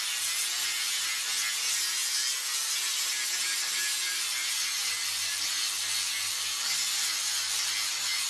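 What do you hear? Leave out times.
Belt grinder running while a small steel part is pressed against its sanding belt.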